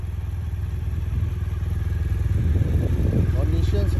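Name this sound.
motorcycle engine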